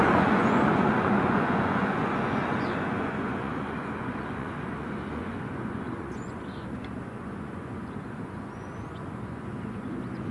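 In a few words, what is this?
vehicle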